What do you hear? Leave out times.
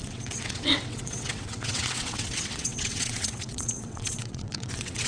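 Irregular crinkling and rustling as a Shih Tzu puppy bites, mouths and tugs at a plush toy.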